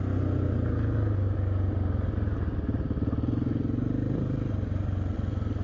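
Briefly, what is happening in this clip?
Motorcycle engine running under way, its pitch rising and falling several times as the throttle is opened and closed.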